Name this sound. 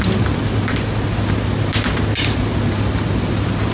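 parrot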